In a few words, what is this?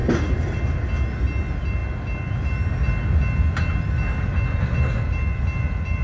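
freight train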